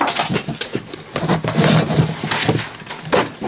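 Pages of a new 160 gsm sketchbook being opened and turned by hand: soft paper rustling with scattered light taps and clicks, one sharper click a little past three seconds in.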